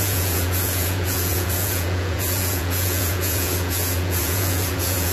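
Aerosol can of Rust-Oleum Peel Coat hissing as it lays a wet coat onto a plastic ATV tank cover. The hiss runs in quick sweeping passes with brief breaks about twice a second.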